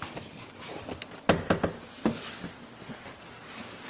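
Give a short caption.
Knocks, clicks and rustling from someone moving about in a car's cabin.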